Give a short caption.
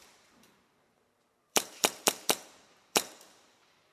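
HPA-powered Tokyo Marui Hi-Capa airsoft pistol firing in sharp reports with a short echo after each.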